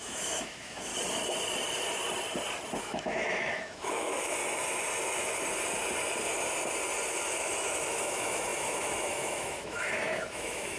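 A person blowing up a plastic inflatable by mouth through its valve: three long, steady blows of rushing breath, each broken off by a quick gasp for air, the first about three seconds in and the second near the end.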